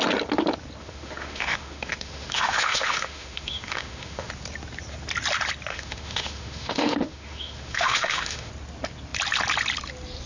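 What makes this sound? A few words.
water splashing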